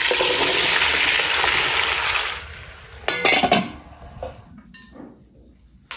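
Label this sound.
frying potatoes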